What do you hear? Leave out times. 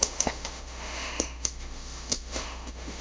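Plastic side-release buckles and nylon webbing straps on an Eberlestock G4 Operator backpack being unbuckled by hand: scattered sharp clicks with soft rustling of the straps between them.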